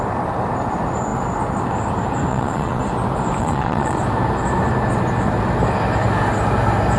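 Distant Class 70 diesel locomotives approaching, a low steady rumble that grows slightly louder toward the end, with faint high chirping over it.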